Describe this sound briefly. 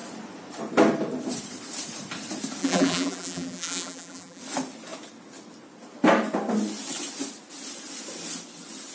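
Unpacking a computer case: polystyrene foam end caps pulled off and the plastic wrap rustling, with a few sharper knocks and scrapes as the case is handled.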